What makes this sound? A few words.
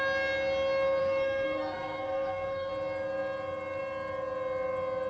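warning siren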